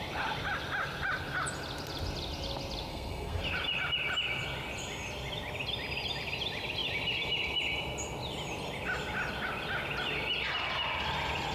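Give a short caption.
Eastern wild turkey gobbling several times in rapid rattling bouts, with other birds singing high and sweeping calls in between.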